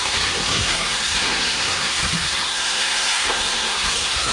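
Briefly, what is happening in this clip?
Oxy-fuel cutting torch cutting through steel plate: a steady, loud hiss of the gas jet.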